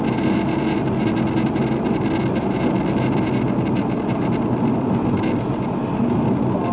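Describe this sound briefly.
A diesel car running, a steady drone with no change in pitch.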